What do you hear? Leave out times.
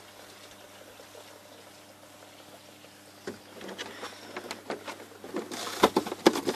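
Hand working in a pond filter chamber among its brushes and filter media.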